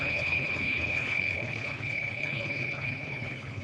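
Street ambience: a low rumble of vehicle engines and traffic under a steady high-pitched whine that fades out near the end.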